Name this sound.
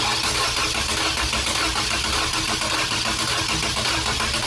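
car engine cranking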